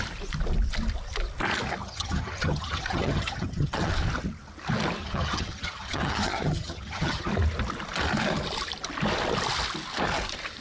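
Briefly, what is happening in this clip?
Wind buffeting the microphone and choppy water slapping and splashing against the hull of a small outrigger boat, in irregular gusts and surges.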